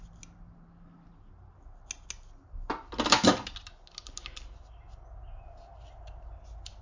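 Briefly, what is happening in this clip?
Metal hand tools, snips and wire strippers, clicking and clattering as they are handled in a toolbox drawer. There are scattered light clicks.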